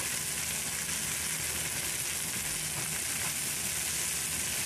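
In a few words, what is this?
frying food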